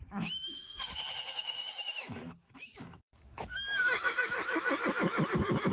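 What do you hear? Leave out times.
Horse neighing: the tail of one call.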